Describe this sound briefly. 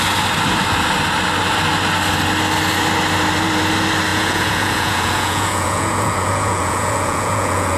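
JCB tracked excavator's diesel engine running steadily under working load as it digs, a constant low drone.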